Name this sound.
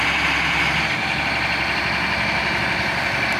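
truck engine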